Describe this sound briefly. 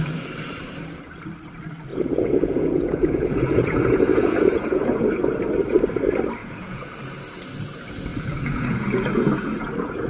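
Scuba diver breathing through a regulator underwater.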